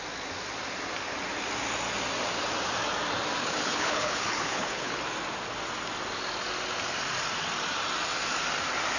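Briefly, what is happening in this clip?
Jet airliner engines.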